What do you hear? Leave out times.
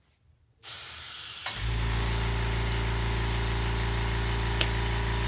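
Airbrush spraying in short on-off bursts of hiss while being cleaned out.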